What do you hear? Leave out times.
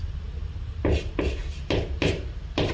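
White chalk writing on a green chalkboard: short strokes of the chalk against the board in three groups of quick strokes, with pauses between them as characters are formed.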